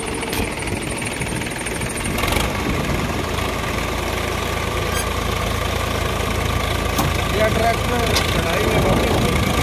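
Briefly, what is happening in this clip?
Swaraj 744 XT tractor's three-cylinder diesel engine labouring under a fully loaded trolley on a sandy climb.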